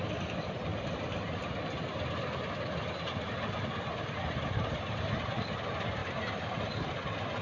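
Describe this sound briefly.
Preet 987 combine harvester running steadily while harvesting moong: a continuous engine drone mixed with the noise of the cutting and threshing machinery.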